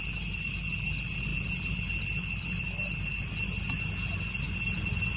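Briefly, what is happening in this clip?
Steady high-pitched drone of cicadas, unbroken throughout, over a low rumble.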